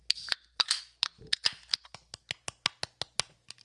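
A rapid, irregular series of about twenty sharp clicks and snaps close to the microphone, with a short hiss near the start, as drink cans are handled and opened.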